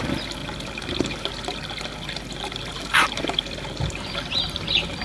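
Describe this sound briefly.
Water trickling steadily, with scattered short chirps and calls of small birds and a few soft low thumps.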